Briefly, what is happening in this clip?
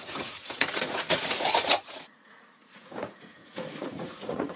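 A wet metal hot-water bottle set on a hot kerosene-stove top, hissing as the water on it sizzles and slowly dying away.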